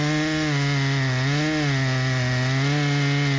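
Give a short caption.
Stihl MS 881 Magnum's 122 cc two-stroke chainsaw engine at full throttle, cutting through a large red oak log in one of the break-in cuts on the new saw.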